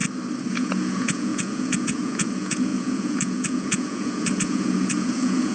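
Light, irregular clicks of typing, about twenty in all, over a steady low electrical hum.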